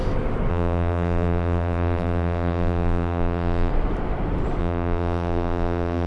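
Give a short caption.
Wind buffeting an action camera's microphone: a steady low rumbling noise that rises and falls.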